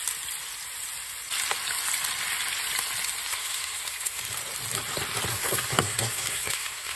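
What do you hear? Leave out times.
Potato sticks frying in hot oil in a cast-iron skillet, a steady sizzle with occasional clinks and scrapes of a metal skimmer stirring them.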